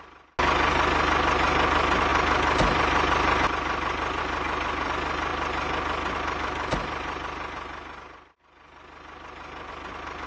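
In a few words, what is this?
tractor engine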